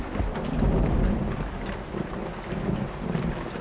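Heavy rain falling steadily, with a low rumble of thunder that swells about a second in and rolls on underneath.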